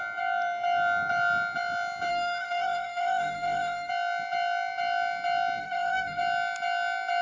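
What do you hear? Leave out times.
Japanese level-crossing warning bell ringing in a steady, evenly pulsing two-tone clang.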